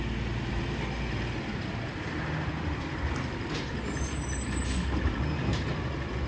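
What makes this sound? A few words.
garbage truck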